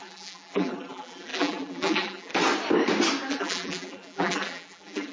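Footsteps on wooden stairs: a series of sharp knocks from shoes striking the treads, roughly two a second with a pause in the middle.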